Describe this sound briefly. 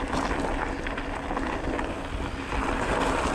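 Bicycle tyres crunching over a rocky gravel dirt track, with the bike rattling and knocking over bumps and stones.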